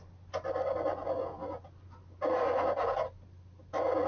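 Felt-tip marker drawing on paper: two strokes of about a second each, with a pause between.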